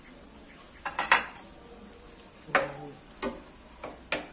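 Kitchenware clatter: a small bowl and spoon set down with a sharp clink, then a plastic spoon knocking and scraping in a nonstick frying pan as ground pork is stirred. There are about five short knocks, the loudest about a second in.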